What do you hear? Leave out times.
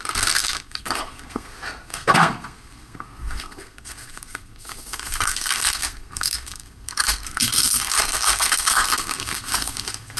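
Trading card pack wrappers being torn open and crinkled, in three spells of ripping and crackling with sharp clicks of card handling between them.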